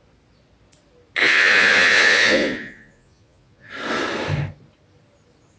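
A man's deep breaths close to the microphone during a deep-breathing exercise: one loud breath that starts suddenly and fades over about a second and a half, then a shorter, quieter breath about a second later.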